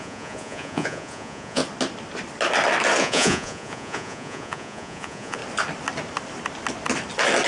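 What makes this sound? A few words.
dog claws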